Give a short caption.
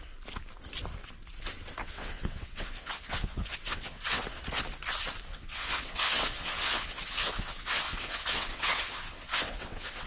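A hiker's footsteps on a forest path covered in leaf litter and low plants, an irregular run of short crunching steps.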